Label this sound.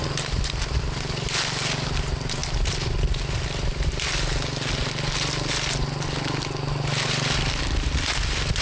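engine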